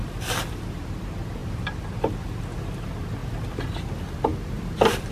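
A few faint, scattered clicks and taps from footsteps on dry ground and light handling at the grapple saw head, over a low, steady rumble.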